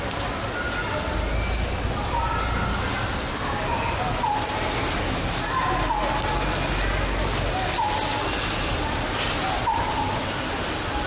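Birds calling in short chirps, a new call every second or two, over a steady outdoor background hiss.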